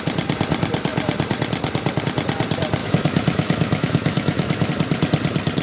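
Kubota Auto Engine type BZGR, a single-cylinder gasoline stationary engine with a horizontal radiator, running steadily with a rapid, even exhaust beat.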